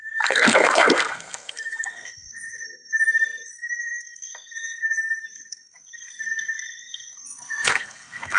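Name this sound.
water splash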